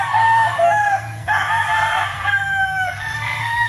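Several gamecocks crowing one after another, their crows partly overlapping, with one longer, slightly falling crow near the middle.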